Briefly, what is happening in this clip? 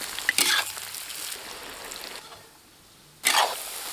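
Meat and vegetables sizzling in hot oil in a cast-iron kazan, heard in several short cuts, with a few sharp knocks.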